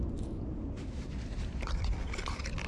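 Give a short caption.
Close handling noise from hands working a small goby and a wooden fish-measuring box.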